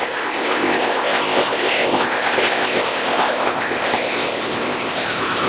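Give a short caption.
Sea water rushing and splashing along the hull of a sailing yacht under way, with wind buffeting the microphone, a steady dense rush throughout.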